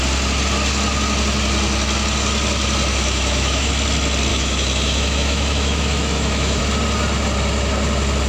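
Hino dump truck's diesel engine running steadily at low revs under heavy load as the truck crawls up a steep climb close by, a deep, even hum.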